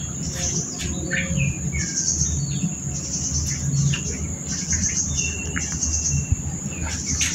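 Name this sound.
insects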